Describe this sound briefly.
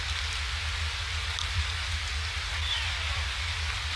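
Steady rain hiss, with a few sharp drops striking the webcam housing and a low rumble underneath.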